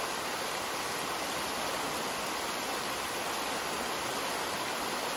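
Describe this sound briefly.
Barton Creek running shallow and fast over rocks: a steady, even rush of flowing water, the creek running full after a week of rain.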